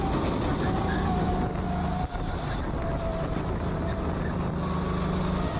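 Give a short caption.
Sodikart kart engine running at speed, its pitch rising and falling again and again as the revs climb on the straights and drop into the corners.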